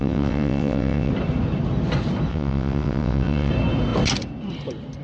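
A steady low rumble of nearby vehicle traffic. About three and a half seconds in there is one sharp click as the L-shaped hex key works the tight injector clamp bolt, and the rumble drops away after it.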